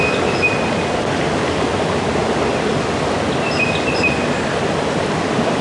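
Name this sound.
ambience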